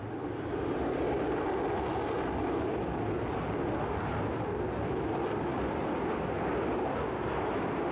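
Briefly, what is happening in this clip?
Jet noise from the F-15E Strike Eagle's twin turbofan engines as the jet flies its display passes.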